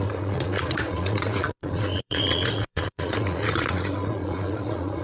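Hands handling a small plastic cosmetic cream jar and its wrapping: a few faint clicks and rustles over a steady low hum, with the audio dropping out briefly a few times.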